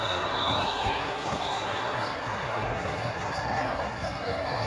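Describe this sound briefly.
Busy volleyball gym: overlapping voices of players and spectators, volleyballs being struck and bouncing on the hardwood floor, and frequent short high squeaks of sneakers, all echoing in a large hall.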